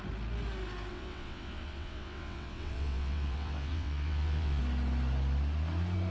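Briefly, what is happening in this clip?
John Deere skid steer loader's diesel engine running hard, its revs rising and falling as it drives and lifts hay bale bundles.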